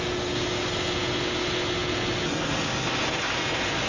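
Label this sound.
hiss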